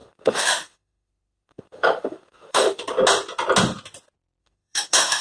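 Short metal clatters and knocks from a small steel saucepan being handled on a gas stove burner, heard as several separate bursts, about half a second each, with a cluster of them in the middle.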